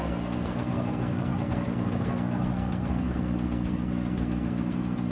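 Engine of an ultralight motorised hang-glider trike catching on a pull start, its pitch rising briefly before it settles into a steady idle.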